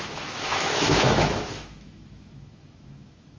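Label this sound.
cardboard box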